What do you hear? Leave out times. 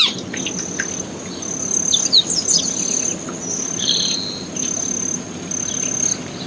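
Great kiskadee (bem-te-vi) calling.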